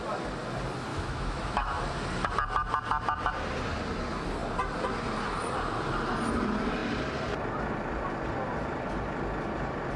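Traffic of idling and moving emergency and police vehicles, with a vehicle horn giving one short toot and then a quick run of about seven short toots about two seconds in.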